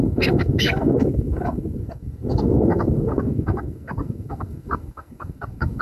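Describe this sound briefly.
Chukar partridge calling.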